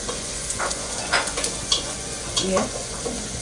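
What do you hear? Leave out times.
Onions frying and sizzling in hot oil in a pan, stirred with a spoon that scrapes and clicks against the pan at irregular moments.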